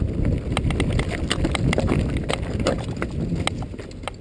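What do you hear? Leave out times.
A Norco Storm hardtail mountain bike riding down a rough dirt singletrack: its tyres rumble over the ground while the chain and frame give off rapid, irregular clicks and rattles.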